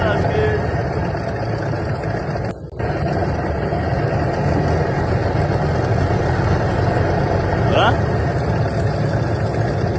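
Small boat's outboard motor running steadily, recorded on a phone, with a brief cut-out about two and a half seconds in.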